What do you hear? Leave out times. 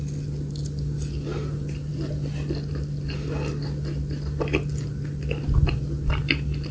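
Close-up chewing and biting of a breaded, deep-fried potato croquette: faint, scattered crunches and wet mouth sounds, a few louder crackles of the crisp crust, over a steady low hum.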